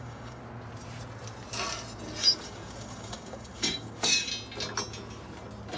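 A long steel clean-out rod scraping and knocking inside the ash chamber of a wood-gasification boiler, breaking up packed ash and raking it into a metal ash can. It gives a run of sharp metallic clinks, the loudest about two seconds in.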